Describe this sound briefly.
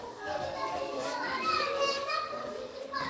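A group of young children chattering and calling out over one another, many small voices at once.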